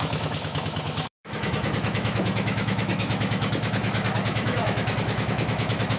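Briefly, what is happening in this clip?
Engine driving a sugarcane crusher, running steadily with a fast, even beat.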